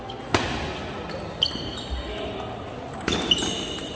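Celluloid-type table tennis ball struck on a serve and in a short exchange, a few sharp clicks of ball on paddle and table. The loudest comes about half a second in, and a quick pair follows near the end.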